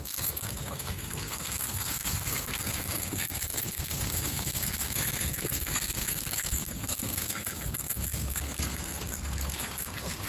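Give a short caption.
Guinea pigs chewing raw vegetables, carrot slices and a hand-held green piece, making many quick, irregular little crunches.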